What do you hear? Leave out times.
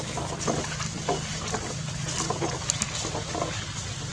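Outdoor ambience with a steady low engine-like hum underneath and many short scuffs and rustles, as macaques move about over dry leaves and dirt.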